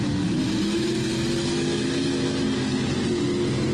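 Race truck's engine accelerating hard. Its pitch climbs over the first second or so, then it runs at high revs and eases slightly near the end as the truck passes down the dirt track.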